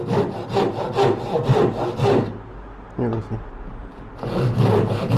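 Japanese hand saw cutting through a block of wood in quick back-and-forth strokes, about three a second, with a brief pause about halfway through before the strokes resume.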